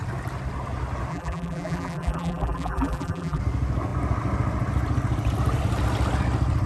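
Small sea waves lapping on a pebble shore, mixed with wind blowing on the microphone: a steady rush that grows slightly louder toward the end.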